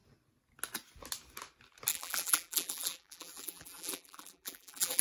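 Scissors cutting into a plastic snack bag, with the wrapper crinkling and crackling in quick irregular bursts, starting about a second in.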